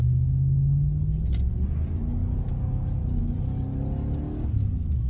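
Car engine accelerating hard to merge into traffic, heard from inside the cabin. The engine note climbs, drops about a second in, climbs again and falls away near the end.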